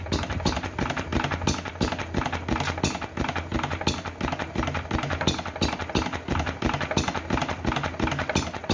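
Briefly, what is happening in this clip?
Lister 3 hp side-valve stationary engine running steadily, a rapid even beat of firing strokes.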